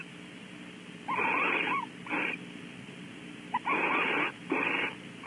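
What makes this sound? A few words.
barn owl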